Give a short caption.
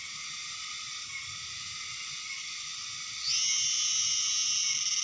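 Outdoor animal chorus: a steady high-pitched drone, with three louder sustained calls that start and stop abruptly.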